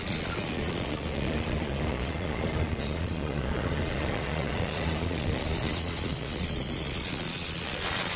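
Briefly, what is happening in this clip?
Intermodal freight train of double-stack well cars and trailer flatcars rolling past with a steady rumble of steel wheels on rail.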